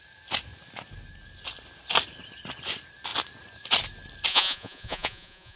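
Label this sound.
footsteps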